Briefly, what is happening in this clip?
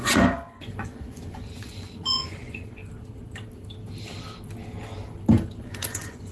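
Kitchen tap running into a stainless steel sink as shrimp are washed.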